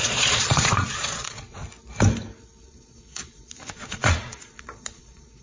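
Crackling and rustling for about a second and a half, then two sharp knocks about two seconds apart. The knocks are a board being set down on the bench under the induction heater's glowing work coil.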